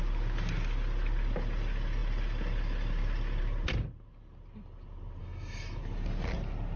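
A car's front passenger door slammed shut about halfway through. Before the slam the running engine and outside noise come in through the open door; after it the cabin is much quieter, with a lighter click a couple of seconds later.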